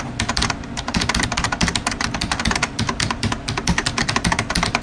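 Typing on a computer keyboard: a quick, steady run of key clicks.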